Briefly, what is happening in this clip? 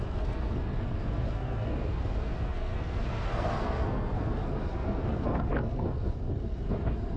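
Wind buffeting a bicycle-mounted GoPro's microphone while riding, a steady low rumble mixed with tyre and road noise.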